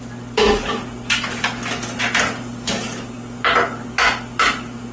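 Eggs being cracked and separated over a ceramic cup: a series of sharp taps and knocks of eggshell and crockery. The loudest comes about half a second in and three more follow close together later on, over a steady low hum.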